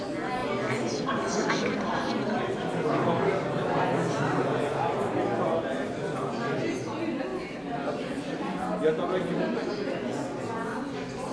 Kulturzentrum bei den Minoriten, Graz - voices
exhibition opening, shifting constellations